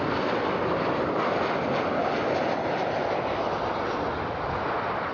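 Boeing 737-900ER's CFM56-7B turbofan engines passing on final approach to land, a steady jet noise.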